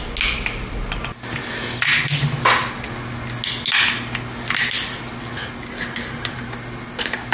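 Smith & Wesson 629 stainless .44 Magnum revolver being handled, a string of short, sharp metallic clicks, some in quick pairs, as the cylinder is released and swung open.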